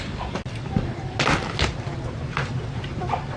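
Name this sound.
hoe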